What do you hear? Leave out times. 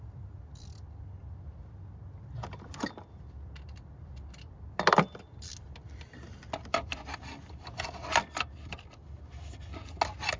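A socket ratchet and other metal hand tools clicking and clinking as the ratchet is fitted and worked on bolts at the power steering pump pulley. Irregular sharp clicks come singly and in short bursts, over a faint steady low hum.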